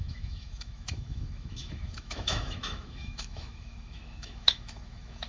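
Scattered light clicks and taps of small metal engine parts being handled, a piston pin and piston rings during an engine rebuild, over a low steady rumble. The sharpest click comes about four and a half seconds in.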